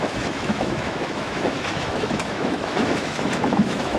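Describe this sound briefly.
Wind rushing across the microphone over choppy water: a steady noise broken by several brief, louder surges and one short low thump.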